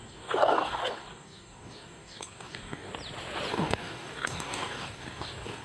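A hooked snakehead thrashing at the water surface as it is reeled in: a loud splash about a second in, then quieter splashing and a knock near four seconds.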